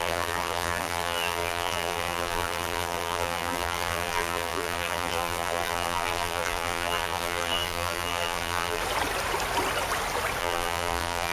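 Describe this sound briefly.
Shallow river flowing with a steady rush of water.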